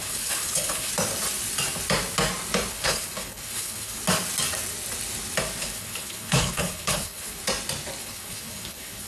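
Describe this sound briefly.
Noodles sizzling as they fry in oil in a nonstick pan, with a spatula scraping and tapping against the pan as it breaks them up and stirs them.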